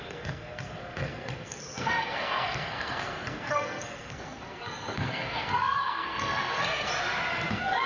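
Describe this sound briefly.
A basketball bouncing on a hardwood gym floor during play, with many voices of players and onlookers echoing in the large hall. A few high-pitched held tones cut through.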